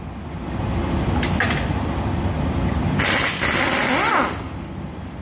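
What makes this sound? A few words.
air wrench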